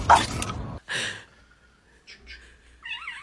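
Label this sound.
car interior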